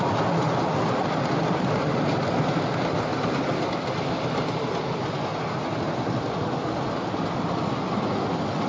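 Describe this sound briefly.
Hornby Dublo 00-gauge model locomotives and coaches running on metal track, a steady mechanical running noise of motors and wheels.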